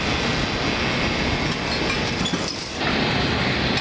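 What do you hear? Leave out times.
PowerHammer Model 415 casting degating hammer running, a loud continuous rapid hammering with metallic clanging as it breaks gates off castings. The sound changes abruptly several times.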